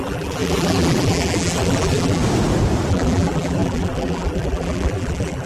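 Sea waves breaking and washing over the granite boulders of a jetty, swelling to a louder surge about half a second in and then easing to a steady wash. Wind buffets the microphone throughout.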